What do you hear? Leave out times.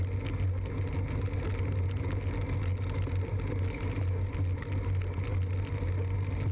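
Steady loud rumble of a bicycle rolling along a wet road, picked up as road and frame vibration by a GoPro Hero 2 camera mounted on the seat post.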